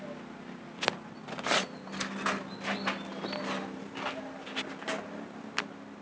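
Handling noise: a run of sharp clicks and short rustles, strongest between about a half and five and a half seconds in, over a steady low hum.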